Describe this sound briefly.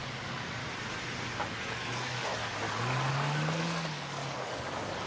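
Car engines running as cars drive past.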